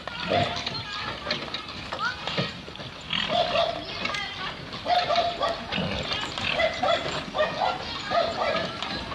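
A dog barking in short barks, roughly one a second from about three and a half seconds in, over voices and the knocking and rattling of a two-horse cart moving across grass.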